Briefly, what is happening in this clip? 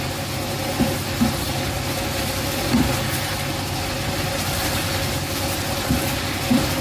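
Wooden spatula stirring bean sprouts and glass noodles in a sizzling, simmering sauce in a frying pan, with a steady sizzle and irregular scraping knocks of the spatula against the pan, about a dozen in all.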